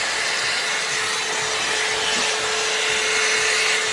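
Hot-air blow-dryer brush running steadily: the rush of air from its blower with a constant hum.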